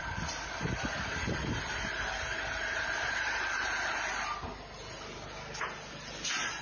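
Industrial quilting-line machinery running steadily: the multi-needle quilting machine with its conveyor belts, and sewing machines. A few low knocks come in the first two seconds, and two sharp clicks come near the end.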